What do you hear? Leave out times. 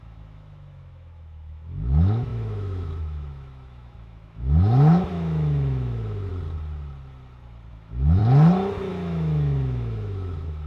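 Jeep Wrangler JKU V6 breathing through a Dynomax Evolution aftermarket exhaust, just fired on a warm start and flaring down into a steady idle.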